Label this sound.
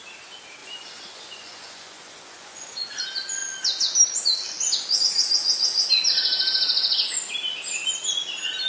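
songbird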